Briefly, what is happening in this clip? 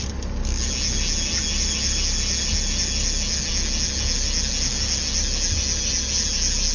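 Fishing reel ratcheting steadily as a hooked salmon is played on a bent rod, with the boat's outboard motor idling out of gear underneath.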